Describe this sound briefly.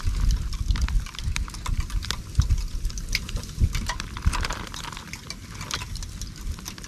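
Charcoal grill: scattered, irregular clicks and knocks over a faint hiss, with an uneven low rumble underneath.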